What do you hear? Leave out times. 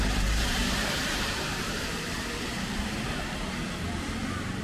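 A motor vehicle passing by.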